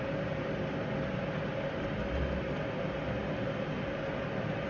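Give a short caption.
A steady mechanical hum with one held mid-pitched tone, a machine running in the grooming room.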